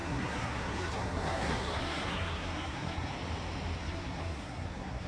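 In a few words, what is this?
wind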